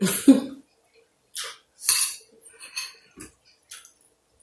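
Metal spoon scraping and clinking in a small glass bowl of beans, with soft chewing sounds: a handful of short, separate noises.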